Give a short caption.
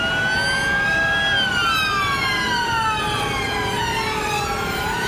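Several police sirens sound at once, overlapping at different pitches.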